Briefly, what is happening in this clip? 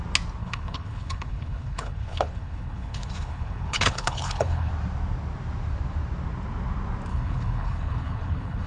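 Light clicks and clacks of hose fittings and an electrical connector being pried loose with a screwdriver around a throttle body, scattered through.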